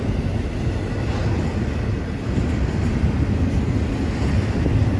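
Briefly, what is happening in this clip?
Intermodal freight train cars rolling past close by: the steady, low-heavy noise of steel wheels running on the rails.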